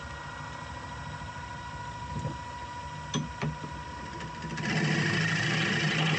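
A wood lathe motor starts with a rising whine that settles into a steady hum, with a few light knocks. About four and a half seconds in, a gouge starts cutting the olive ash bowl, adding a louder, rough sound of cutting wood over the motor.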